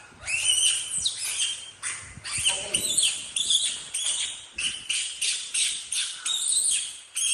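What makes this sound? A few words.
monkey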